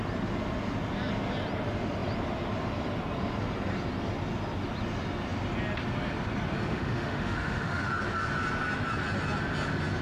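Steady distant engine drone with faint voices across the field; a higher steady sound joins about seven seconds in.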